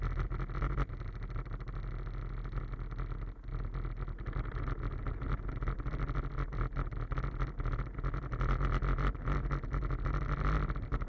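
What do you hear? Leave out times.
Loncin X-Wolf 700 ATV's single-cylinder engine running as the quad rolls downhill, with steady wind and road noise over the microphone.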